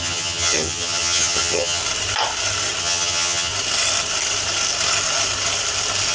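Water coming to a simmer in a steel pot on a stove burner: a steady hiss of small bubbles with a low hum beneath, and two light clicks about a second and a half apart.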